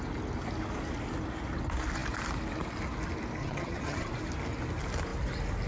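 Water trickling steadily into a garden pond, with a few small clicks about one and a half seconds in.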